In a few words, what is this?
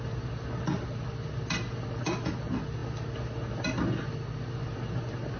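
pots and pans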